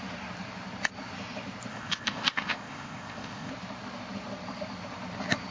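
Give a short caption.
A steady low hum with a hiss over it, broken by a few sharp clicks.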